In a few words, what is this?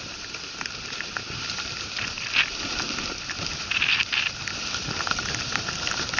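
snowboard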